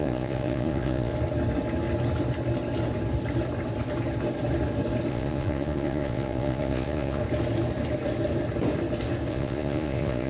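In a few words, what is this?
simmering food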